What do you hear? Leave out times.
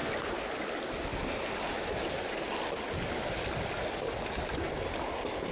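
River water rushing steadily, with irregular low rumbling swells in the noise.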